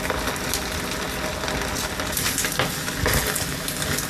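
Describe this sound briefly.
Milk risotto simmering in a stainless steel frying pan, with a wooden spoon scraping and tapping against the pan as it is stirred.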